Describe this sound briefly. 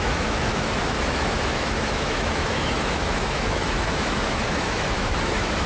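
Small tiered rock waterfall spilling over stone ledges into a pond: a steady, even rush of falling water.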